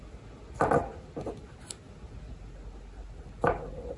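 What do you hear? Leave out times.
Oil drain plug handled on a workbench.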